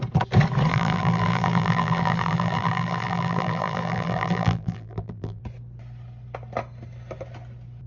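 Food processor motor running for about four and a half seconds, blending cream cheese, yogurt and eggs into a smooth cheesecake batter, then stopping. A few short knocks and clicks follow.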